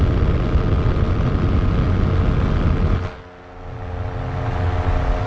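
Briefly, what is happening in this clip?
Vittorazi Moster 185 single-cylinder two-stroke paramotor engine and propeller running smoothly in flight: a steady drone with several even tones, over wind rushing on the microphone.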